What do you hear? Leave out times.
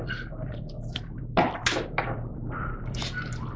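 A plastic food processor bowl being handled and a spatula scraping thick pumpkin puree out of it.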